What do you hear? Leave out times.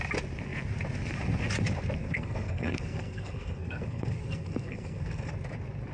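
Inside a car cabin on a damaged road: a steady low rumble of engine and tyres, with occasional sharp knocks and rattles as the car goes over the rough surface.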